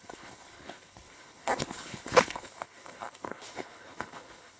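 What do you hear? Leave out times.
A scattering of light, irregular clicks and knocks.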